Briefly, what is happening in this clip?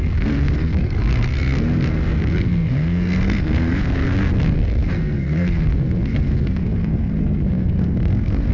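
Kawasaki KX250F four-stroke single-cylinder motocross engine revving up and down through the gears, heard very loud on board from a helmet camera.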